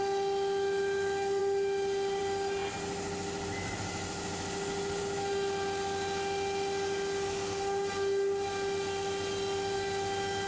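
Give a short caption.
CNC router spindle whining at a steady high pitch as its bit cuts outlines into an MDF board, over a constant hiss of cutting noise.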